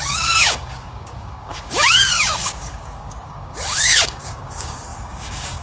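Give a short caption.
The YKK anti-snag center zipper of an Outdoor Vitals Mummy Pod sleeping bag being run along its length.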